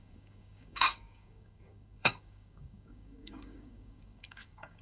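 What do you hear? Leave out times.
Crockery clinking at a table.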